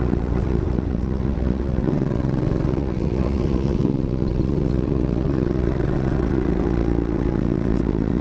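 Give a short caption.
Go-kart running at speed through laps of a track, its motor note rising and falling with the throttle.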